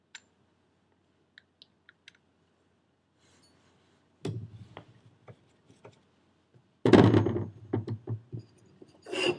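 Metal turbocharger parts being handled on a workbench: a few light clicks, then louder clinking and clattering about seven seconds in and again near the end.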